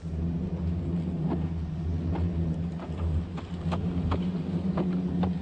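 Swarm of Asian hornets buzzing loudly at the mouth of their ground nest, a steady low drone. It is dotted with many sharp ticks, like hornets striking the camera and suits.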